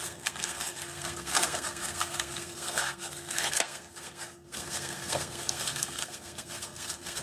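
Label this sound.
plastic wrap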